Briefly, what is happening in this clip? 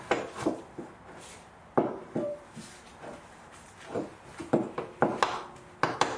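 Irregular knocks, clunks and scrapes as the old curved front lower control arm of an Audi A4 is wiggled loose and worked out of its mounting, a few of the knocks ringing briefly like metal.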